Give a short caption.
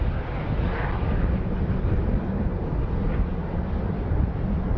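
Jet airliner engines running as the aircraft passes: a continuous deep rumble.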